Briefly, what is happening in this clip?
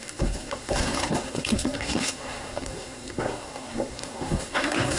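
Close handling noise: toy figures and the camera being moved and rubbed together.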